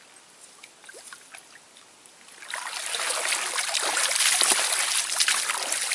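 Water streaming and splashing off a mesh keepnet full of fish as it is hauled out of the river, along with splashes of wading feet. It starts suddenly about three seconds in.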